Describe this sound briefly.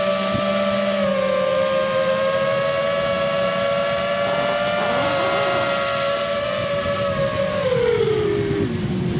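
FPV quadcopter's motors and propellers, heard from its own onboard camera: a steady whine whose pitch rises and falls with the throttle.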